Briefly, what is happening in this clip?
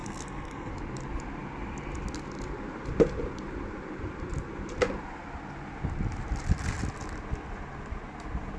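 Small plastic-wrapped candies clicking and crinkling in short, scattered bursts as a hand handles and drops them, over a steady low background noise.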